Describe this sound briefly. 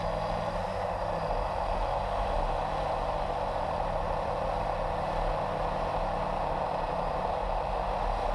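Steady motor noise and rushing air from a camera riding on an RC model jet in flight. Under the noise a low hum shifts slightly in pitch as the throttle changes.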